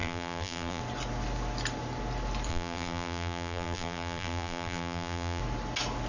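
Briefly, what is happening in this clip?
A person chewing and eating chop steak close to the microphone.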